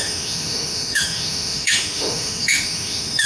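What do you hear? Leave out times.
Steady drone of crickets and other insects.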